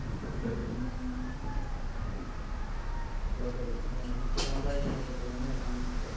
dry garden, Daisen-in, Kyoto - facing ocean
... a single plum flower
blossoming beyond time
gardens sonority